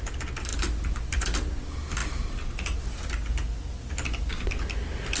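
Typing on a computer keyboard: faint, irregular keystrokes.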